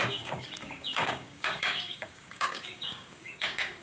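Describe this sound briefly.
Kitchen knife chopping on a wooden cutting board.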